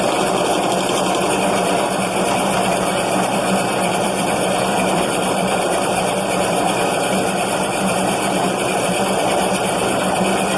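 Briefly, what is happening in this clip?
Motorized kite-line winding machine running steadily, its motor spinning a can spool as white kite line winds onto it, a constant even hum with a steady low tone.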